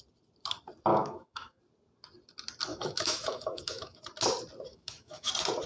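Small clicks and rustling of copper wires being twisted and pushed into the terminals of a plastic switch board, with one louder thud about half a second in. The clicking grows busier from about halfway, as a screwdriver works a terminal screw.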